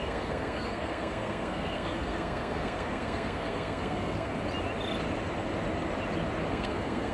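Diesel locomotive approaching along the track at a distance: a steady engine rumble with rail noise.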